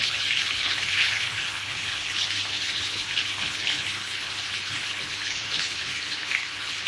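Minced-beef meatballs sizzling steadily as they fry in hot oil in a frying pan, with a few small pops and light ticks.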